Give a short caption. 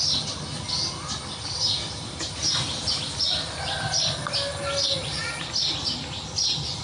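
Small birds chirping faintly.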